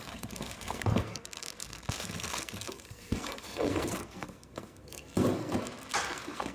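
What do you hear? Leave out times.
Clear plastic bag crinkling and rustling around a MIG welder as it is lifted out of a cardboard shipping box, with several dull knocks against the box.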